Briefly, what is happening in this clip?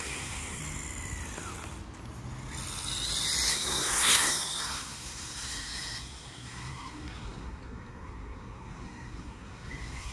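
Electric motor of a WLtoys A959-B RC car whining up and down in pitch as it speeds up and slows during a test run, over steady tyre noise on a rough, uneven surface.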